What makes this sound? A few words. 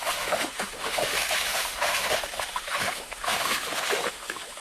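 water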